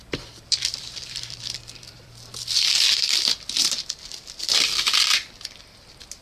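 Blue painter's tape being ripped off packing, in two loud tearing pulls about two seconds apart, with a few small clicks before them.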